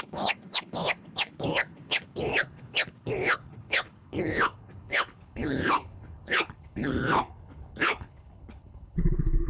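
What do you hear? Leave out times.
A Biewer Terrier puppy barking over and over, played back sped up so the barks are quick and high.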